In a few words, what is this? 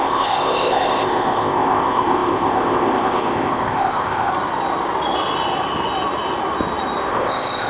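siren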